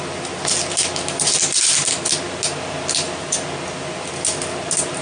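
Light clicks and rattles of hard plastic as a strip of small lidded storage containers for diamond-painting drills is handled, with a quick cluster of clatter about two seconds in and scattered single clicks after.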